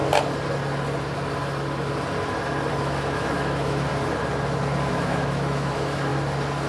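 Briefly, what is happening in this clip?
Soap plodder's electric motor and screw running steadily as it extrudes soap noodles through a mesh screen.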